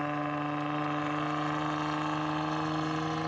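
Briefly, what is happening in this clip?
Off-road Nissan 4x4's engine held at steady high revs as it crawls up a near-vertical dirt climb.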